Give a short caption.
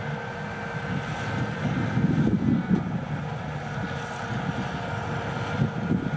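Holmer T4-30 self-propelled sugar beet harvester running, with a steady high whine over the machinery noise and wind gusting on the microphone.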